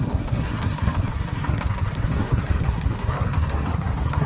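Small vehicle engine idling, a steady low rumble with a rapid even pulse.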